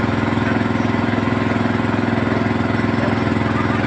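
An engine running steadily at a constant speed, with a fast, even pulse.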